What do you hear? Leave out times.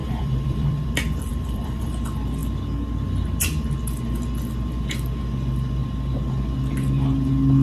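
Eating noises: scattered sharp clicks and smacks of the mouth and fingers while seafood is eaten by hand.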